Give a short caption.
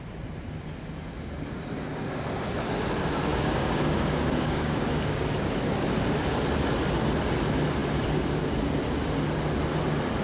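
V/Line VLocity diesel railcar set passing close by, its diesel engines humming under the rumble of wheels on rail.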